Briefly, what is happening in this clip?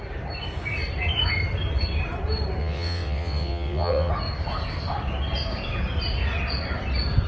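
Birds chirping and calling faintly in the forest, over a steady low rumble.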